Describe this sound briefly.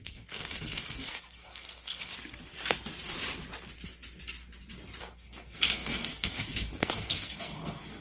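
Scattered faint rustling and clicking, with a few soft dog sounds from a Siberian husky.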